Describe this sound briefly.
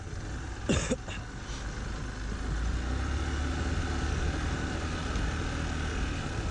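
Motorcycle engine running at low speed as the bike is ridden up a rough dirt and rock track, with a steady low rumble.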